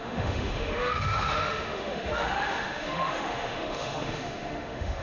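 A dodgeball bouncing on the gym floor: a few separate dull thuds, the loudest about a second in, with distant voices around them.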